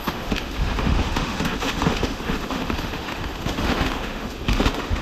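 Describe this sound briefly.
Mountain bike rolling fast down a rocky, loose slate trail: tyres crunching over stones and the bike rattling over rocks, with wind buffeting the camera microphone.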